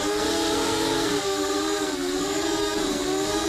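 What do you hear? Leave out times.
FPV quadcopter's electric motors and propellers whining, several close pitches rising and falling together as the throttle changes.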